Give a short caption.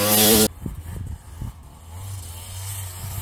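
Christini 450AWD all-wheel-drive dirt bike engine revving as the bike rides off-road, its pitch rising and falling over and over.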